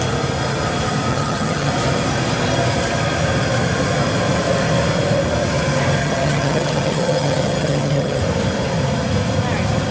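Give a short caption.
Outdoor street ambience: a steady low rumble with a faint hum through it, and indistinct voices of people in the background.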